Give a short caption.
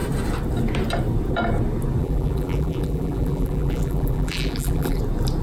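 Eating sounds from someone biting and chewing saucy hot chicken wings by hand: a few scattered wet smacks and chews over a steady low hum.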